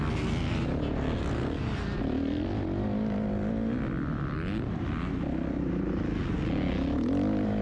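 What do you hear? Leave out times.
Motocross dirt bike engine heard from an onboard camera, revving hard and dropping back over and over as the rider accelerates, shifts and rolls off around the track.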